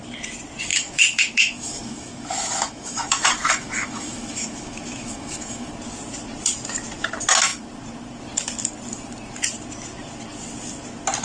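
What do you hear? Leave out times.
Small hard-plastic toy pieces handled by hand: scattered clicks, taps and light knocks as miniature cake slices are set into a plastic display case and its clear lid is fitted.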